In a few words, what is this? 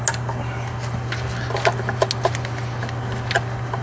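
electrical connector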